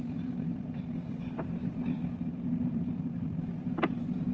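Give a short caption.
A steady low machine hum.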